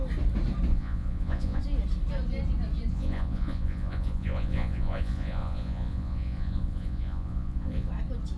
On the train, Binaural recordings